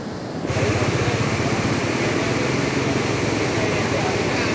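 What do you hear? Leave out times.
Steady, loud rush of floodwater pouring through a dam's sluice gates.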